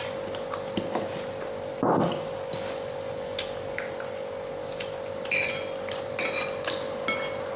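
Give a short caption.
Close-up eating sounds: scattered small clicks and crunches as breaded fried shrimp is bitten and chewed, with light clinks of plates, over a steady hum.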